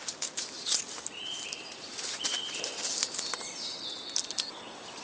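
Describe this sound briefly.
Mora knife blade set through a branch and drawn two-handed along a wooden stick like a drawknife, shaving off long curls in repeated rasping strokes.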